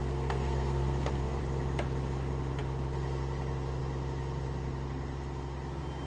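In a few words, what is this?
diesel engine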